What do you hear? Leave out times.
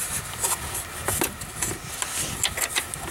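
Plastic air filter housing of a Pontiac Vibe / Toyota Matrix being handled as a new panel air filter is slid in and the housing is seated: scattered sharp clicks, taps and knocks of plastic on plastic.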